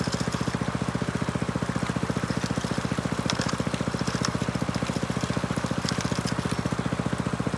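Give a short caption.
Small engine-driven water pump running steadily to feed a high banker, with gravel and rock clattering and rattling on the grizzly now and then.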